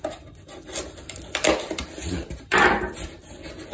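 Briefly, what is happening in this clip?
Cardboard shipping box being opened and unpacked by hand: packing tape slit with a knife, cardboard flaps and pieces handled with irregular knocks and scrapes.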